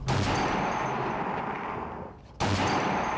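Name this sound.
rifle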